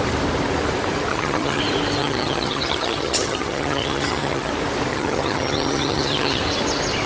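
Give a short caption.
Steady rushing background noise, with small birds chirping in short bursts several times and an occasional light click.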